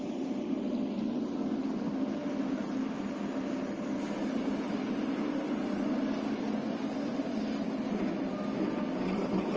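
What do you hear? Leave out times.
Diesel engine of a Kobelco SK-series excavator running steadily, a constant mechanical drone with a steady hum.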